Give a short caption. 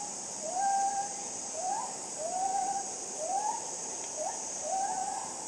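A steady, high-pitched insect chorus.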